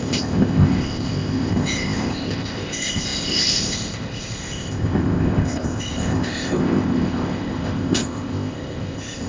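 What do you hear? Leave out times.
Empty railroad flat cars of a long freight train rolling past at a grade crossing.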